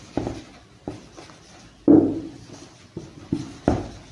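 Marker pen writing on a whiteboard: irregular short strokes and taps, the loudest about two seconds in.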